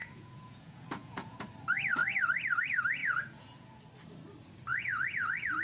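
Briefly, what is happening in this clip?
Newly installed aftermarket car alarm siren sounding.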